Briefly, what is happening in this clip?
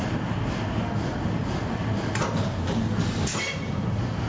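Forge-shop machinery.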